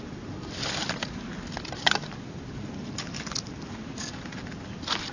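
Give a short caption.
Dead wooden branches knocking and scraping together as they are handled and laid onto a stick frame, with rustling and crackling of twigs.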